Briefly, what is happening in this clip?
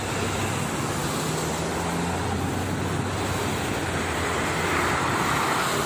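Steady roar of heavy multi-lane highway traffic: tyre noise from a stream of cars and freight trucks.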